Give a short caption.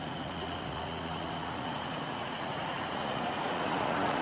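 A vehicle passing by outside.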